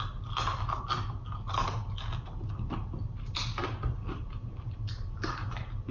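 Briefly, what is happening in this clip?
Close-up chewing and biting of chicken wings, faint, with irregular short clicks from the mouth and teeth.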